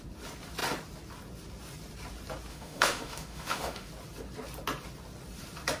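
Plastic packaging wrap being handled and pulled off, rustling and crinkling in irregular bursts, the loudest about two and a half seconds in.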